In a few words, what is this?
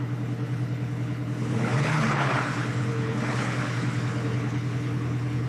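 car engine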